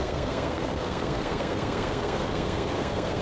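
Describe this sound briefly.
Very heavy rain pouring down onto a camping tarp in a dense, steady hiss.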